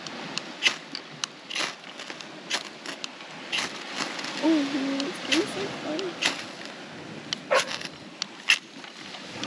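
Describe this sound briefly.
A knife spine scraped down a ferrocerium fire-starter rod again and again to throw sparks into dry grass tinder.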